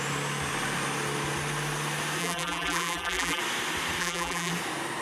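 Diesel pickup truck's engine running hard under load on a chassis dynamometer, thick exhaust smoke pouring out, with a steady high whine that falls away near the end as the run winds down.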